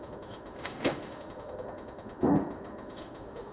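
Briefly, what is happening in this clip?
Bicycle drivetrain turned by hand in a repair stand: the chain runs over the chainrings and the rear hub's freewheel pawls tick in rapid, even clicks.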